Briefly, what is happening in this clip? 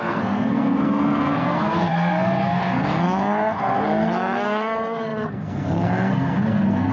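Two drift cars sliding in tandem, their engines revving up and down again and again as the drivers work the throttle, with tyres squealing and skidding under them.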